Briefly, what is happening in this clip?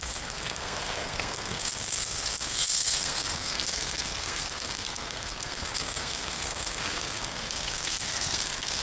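Onion and bell pepper pieces sizzling on a hot flat stone over a campfire, with a few crackles early on from the fire.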